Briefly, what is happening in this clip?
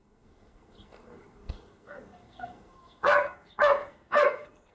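Pugs barking.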